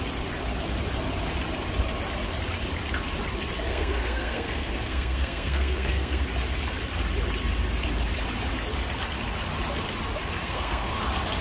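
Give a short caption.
Steady outdoor ambience: an even rushing noise over a low, wavering rumble, with faint voices.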